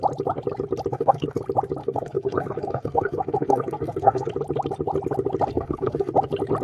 I used:
-Rode M2
-Plastic bucket
-Stainless steel straw
-Focusrite Solo
bubble, burbuja, field-recording, water